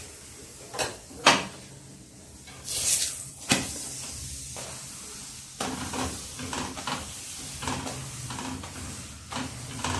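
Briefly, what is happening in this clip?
A steel spoon clinks and scrapes against a tawa as a paratha is pressed and turned, with scattered sharp clatters of utensils on the metal griddle.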